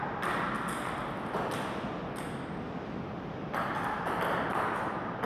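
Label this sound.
table tennis ball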